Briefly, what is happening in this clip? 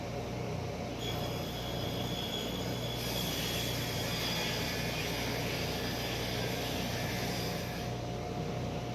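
Workshop machinery running with a steady low hum.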